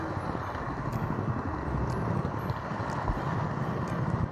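Model train running along the track, a steady rumble of wheels and motor heard close up from a camera riding on the train.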